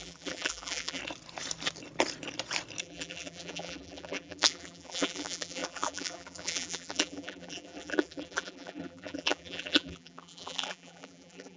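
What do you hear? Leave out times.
Close-miked chewing and biting of pepperoni pizza, the crust crunching in quick, irregular clicks between bites.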